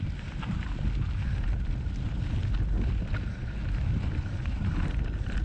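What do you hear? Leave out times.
Heavy wind buffeting on the microphone, a dense steady rumble, with scattered sharp clicks and rattles.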